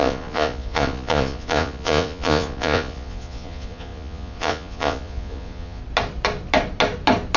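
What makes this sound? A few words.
carving mallet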